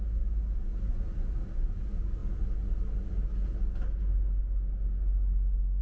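Steady low rumble of a moving double-decker bus, heard from its upper deck. The faint hiss riding over it drops away suddenly about three and a half seconds in.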